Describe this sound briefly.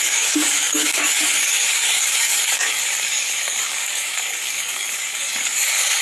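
Eggplant and green chillies frying in fish oil in an iron kadai, stirred with a metal spatula that clicks and scrapes against the pan.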